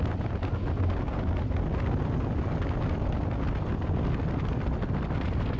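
26-foot Cheetah Wildcat powerboat running steadily at about 35 mph, its engine and the rush of water under the hull mixed with heavy wind buffeting on the microphone.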